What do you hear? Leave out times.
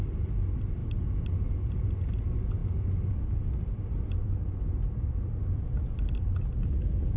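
Steady low rumble of a car's engine and tyres on the road, heard from inside the moving car, with a few faint ticks scattered through it.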